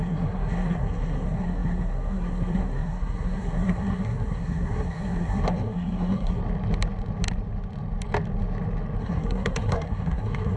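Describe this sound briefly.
Steady wind rushing over the camera's microphone at racing speed, with road bike tyres rolling on asphalt.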